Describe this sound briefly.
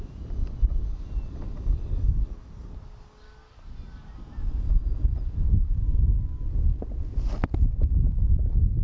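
Strong wind buffeting the microphone in gusts.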